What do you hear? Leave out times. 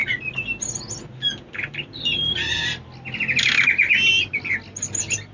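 Hill blue flycatcher (tledekan gunung) singing: a fast, varied run of short whistled phrases and chirps.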